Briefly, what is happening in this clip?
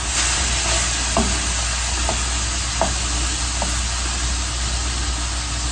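Diced velveted chicken sizzling in a hot non-stick frying pan while being stirred with a wooden spoon, with a steady hiss and a few light taps of the spoon against the pan.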